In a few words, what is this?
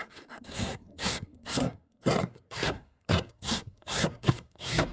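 cordless driver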